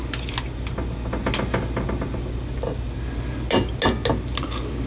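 Small metal spoons clinking and scraping against a stainless steel mixing bowl while scooping soft cookie batter: scattered light taps, then two sharper clinks about three and a half and four seconds in.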